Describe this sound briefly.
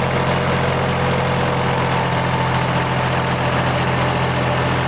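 Yanmar FX175 compact tractor's diesel engine running steadily under load while it drives a rotary tiller.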